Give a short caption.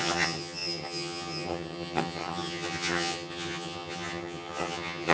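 A spatula stirring thick sweet amchur and jaggery chutney in a pan: faint scrapes and scattered soft clicks against the pan, over a steady low hum.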